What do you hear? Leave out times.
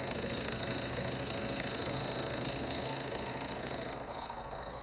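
Small oscillating steam engine from a PM Research kit running on compressed air at about 25 psi, its exhaust chuffs coming so fast they blur into a steady buzzing beat over a high air hiss.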